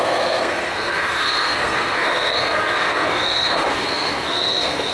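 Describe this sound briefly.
Frogs calling.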